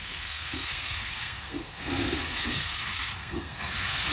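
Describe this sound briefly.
Narrow-gauge steam locomotive getting under way with steam blowing from low at the cylinders.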